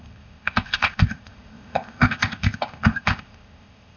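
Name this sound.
computer keyboard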